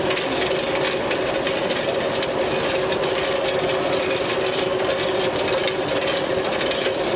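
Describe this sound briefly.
Radio-controlled Liebherr crawler excavator and a model screening plant working: a steady whine of small motors and hydraulics over a dense, fast rattle of soil and grit on the shaking screen.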